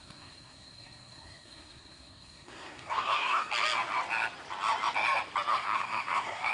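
A steady high insect buzz over faint hiss, then, almost two and a half seconds in, a large flock of flamingos breaks into loud, dense honking calls that overlap without pause.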